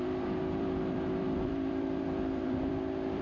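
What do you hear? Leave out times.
A 20-foot center-console boat's engine being opened up.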